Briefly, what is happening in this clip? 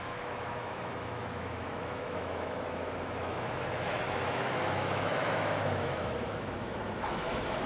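Road traffic passing close by: vehicles go past one after another, swelling and fading.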